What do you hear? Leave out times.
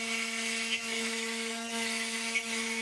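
CNC router spindle running at high speed.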